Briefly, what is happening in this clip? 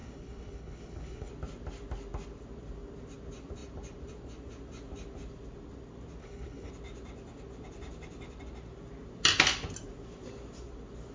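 Pencil scratching faintly on drawing paper as outlines are drawn stroke by stroke, over a steady low hum.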